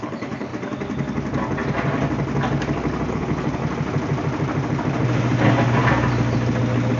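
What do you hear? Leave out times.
LG Prime 8.5 kg front-loading washing machine spinning up in its spin cycle with a poorly balanced load: a steady motor hum with a rhythmic drum churn.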